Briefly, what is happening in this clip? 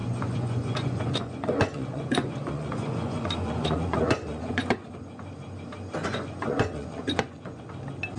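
Steel clinks and clanks as a heavy truck wheel disc is handled and clamped into a machine.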